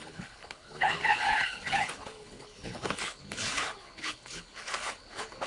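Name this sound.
rooster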